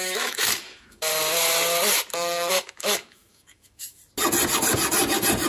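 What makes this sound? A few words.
hand tool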